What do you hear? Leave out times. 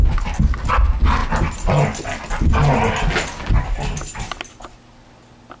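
Airedale terrier playing with a ball, making short growling and whining noises among knocks and thumps of the ball and its paws on the floor.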